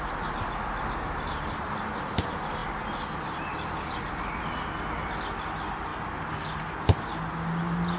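A football being kicked on an artificial-turf pitch: sharp thuds of the ball about two seconds in and twice near the end, the first of these two the loudest, over steady outdoor background hiss with faint high chirps.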